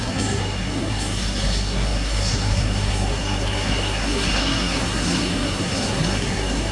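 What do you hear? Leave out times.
Diesel trains idling at a station platform.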